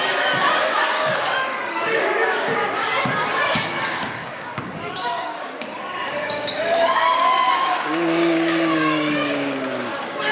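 Basketball being dribbled on a hardwood gym floor, with spectators' voices and shouts throughout. A long held shout rises over it about seven and a half seconds in, and the sound drops away suddenly near the end.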